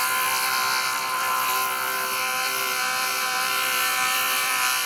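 JOOLTOOL bench sanding machine running at high speed, its 3M Flex Diamond very coarse disc grinding a wet enamel cloisonné piece (glass enamel and silver wire) flat. A steady motor whine with a loud, even hiss of abrasion.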